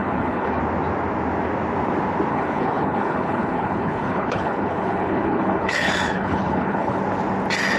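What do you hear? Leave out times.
Steady rushing background noise.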